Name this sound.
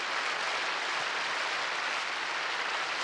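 audience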